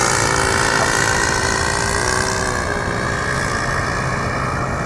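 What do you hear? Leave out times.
Propeller engine of a Cub aeroplane droning steadily as it flies past, with a slow sweeping, phasing change in tone.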